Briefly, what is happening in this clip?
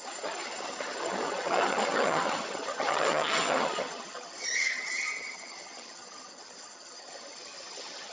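Steady, shrill drone of insects on one high tone throughout.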